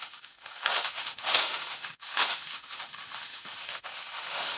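Clear plastic garment packet crinkling and rustling under the hands as it is opened and folded cloth is worked out of it, with louder crackles at intervals, the loudest about one and a half seconds in.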